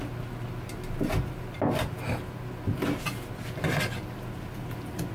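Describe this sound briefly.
Cleaver chopping squid on a plastic cutting board: about ten irregular knocks of the blade on the board.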